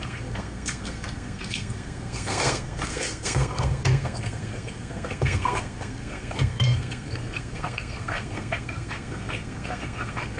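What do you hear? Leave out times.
Eating sounds: wooden chopsticks clicking against a glass bowl and dishes a few times, with soft chewing in between.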